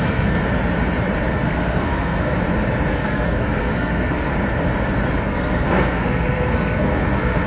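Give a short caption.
Steady harbour ambience: a continuous low rumble with a faint constant machinery hum running through it, and no single sound standing out.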